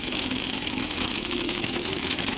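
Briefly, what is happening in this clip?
Aluminum stick electrode arc welding an aluminum bracket: a steady crackling hiss full of fine rapid pops.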